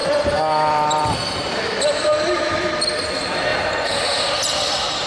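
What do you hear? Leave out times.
Echoing basketball-court sound in a large inflatable dome hall.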